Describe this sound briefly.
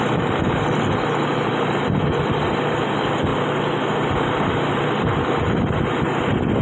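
A motor vehicle's engine runs steadily while driving, with tyre and road noise. Irregular gusts of wind buffet the microphone.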